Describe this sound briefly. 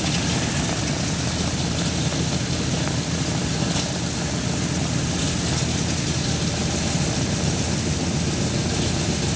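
Boeing B-17 Flying Fortress's Wright R-1820 Cyclone nine-cylinder radial engines idling steadily on the ground after start-up, with the propellers turning.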